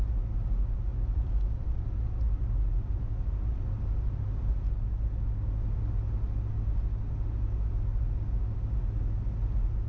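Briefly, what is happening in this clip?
Car driving along the road: steady low engine and road rumble.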